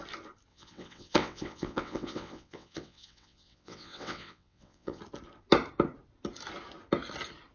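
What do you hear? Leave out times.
Metal spoon stirring a thick cinnamon-sugar paste in a small glass bowl, scraping and clinking against the glass in irregular strokes.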